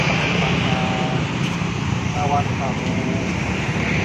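Brief, indistinct snatches of a man's voice over a steady low hum of city traffic.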